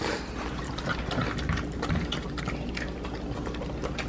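Dogs eating soft, wet homemade dog food from plates: irregular wet chewing, smacking and lapping, with many small clicks.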